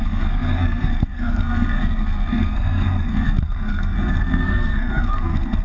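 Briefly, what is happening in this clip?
BMW K75's three-cylinder engine running under way, its pitch rising and falling several times with the throttle through the bends, over a heavy steady rumble of wind on the microphone.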